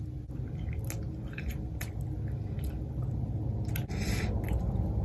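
Close-up chewing of a bite of Snickers bar topped with ketchup: wet mouth clicks and smacks at irregular intervals, with a short rush of noise about four seconds in.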